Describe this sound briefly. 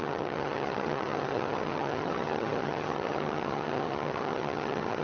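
Shallow river rushing over a rocky bed and small rapids, a steady, even rush of water that holds the same level throughout.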